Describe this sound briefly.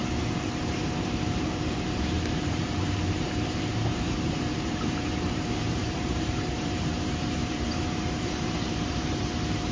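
Steady electric hum of aquarium equipment, such as an air pump or filter motor, with a constant low rumble and a couple of unchanging tones.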